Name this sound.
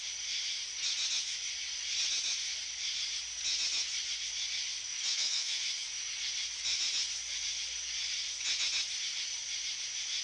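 hiss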